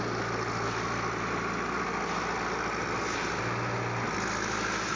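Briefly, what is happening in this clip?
Steady industrial drone of steel plant machinery running.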